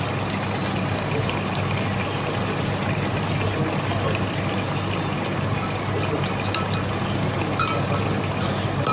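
Tofu sauce simmering in a frying pan as cornstarch slurry is poured and scraped in from a glass bowl with a spoon. A few light clinks of spoon on bowl, with one sharp clink near the end.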